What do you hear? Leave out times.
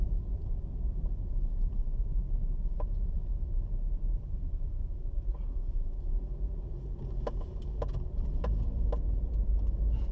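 Car cabin noise while driving: a steady low rumble of engine and tyres, heard from inside the car.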